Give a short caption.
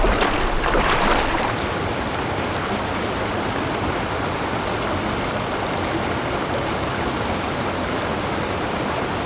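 Steady rushing of the flowing water of the Fall River.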